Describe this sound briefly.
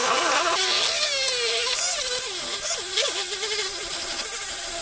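Handheld rotary tool spinning a small brass wire wheel against pressed-steel toy parts, scrubbing off rust: a high buzzing whine over a steady scratching hiss.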